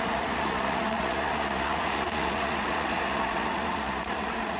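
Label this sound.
diesel locomotive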